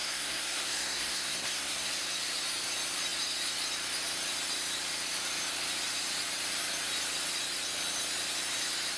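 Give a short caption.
Stand-up concrete floor grinder running steadily, its head grinding an old acid stain off a concrete surface: an even grinding noise with a constant motor hum underneath.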